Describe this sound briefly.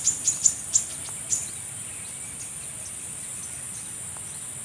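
Insects chirping in a steady, high-pitched drone.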